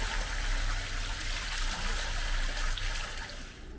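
Mineral spring water running steadily from a pipe spout.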